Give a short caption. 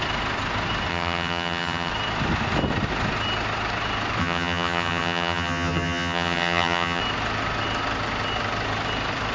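Diesel farm machinery engines running steadily.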